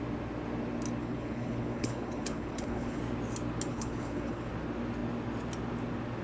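Small metallic clicks and taps of a Civivi Vision FG folding knife's steel liner and parts being handled and pressed together by hand, a handful of sharp ticks spread out over a low steady hum.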